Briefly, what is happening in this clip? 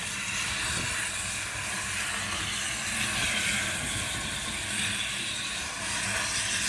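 Heavy-duty oxy-fuel cutting torch burning through a thick steel shaft and casing: a loud, steady hiss of the cutting jet and flame, with a low rumble underneath.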